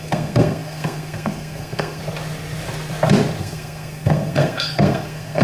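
Wooden chess pieces knocking and clicking on a wooden chessboard as pieces are moved and set down: a few light knocks, the sharpest about three seconds in and a quick cluster near the end.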